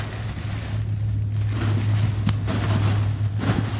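Plastic packaging rustling and crinkling as it is handled and pulled out of a cardboard box, with one sharp click about two and a half seconds in, over a steady low hum.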